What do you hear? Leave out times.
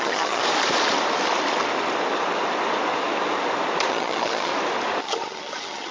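Rushing stream water, with a few sharp knocks or splashes.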